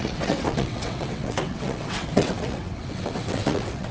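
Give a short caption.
Light MMA sparring: irregular thuds and slaps of half-speed punches, kicks and knees landing on small gloves and bodies, with bare feet on the mat, over a steady low hum.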